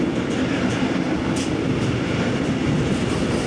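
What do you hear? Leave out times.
Freight train of tank containers and swap-body wagons passing close at speed.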